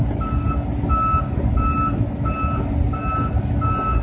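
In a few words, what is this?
excavator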